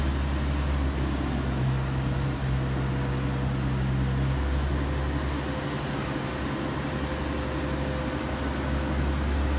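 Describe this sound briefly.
Diesel power pack of a self-propelled modular transporter running steadily under load as it carries a 500-ton barge: a continuous low engine hum with a faint steady higher tone above it.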